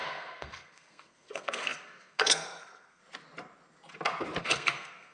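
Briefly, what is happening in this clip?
Cordless drills running in a series of short bursts as holes are bored through a drilling jig into a particle-board cabinet panel. Each burst starts sharply and fades.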